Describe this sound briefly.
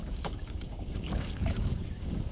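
Wind rumbling on the microphone over water lapping at the boat, with a few brief splashes from a hooked striped bass being led alongside the hull.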